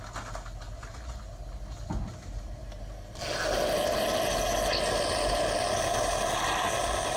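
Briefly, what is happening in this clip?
Tassimo Vivy T12 capsule coffee machine brewing a Suchard hot chocolate disc.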